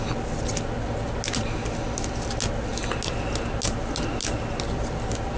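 Rigid plastic card top-loaders clicking against one another as a stack of them is handled and flipped through: irregular sharp clicks over a low steady hum.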